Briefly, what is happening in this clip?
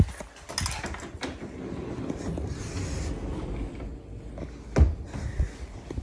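Handling noise from a phone being carried and moved about: rubbing and rustling against clothing.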